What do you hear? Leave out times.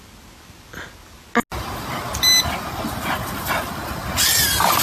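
A small toy quadcopter drone beeps.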